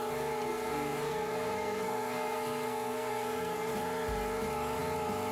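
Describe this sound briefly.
Commercial zero-turn mower's air-cooled engine running steadily at mowing speed, heard close up from the mower's deck, with an uneven low rumble underneath.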